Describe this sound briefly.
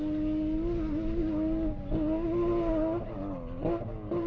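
Off-road rally cars' engines revving hard at competition speed. First a buggy's engine wavers up and down as it slides through mud.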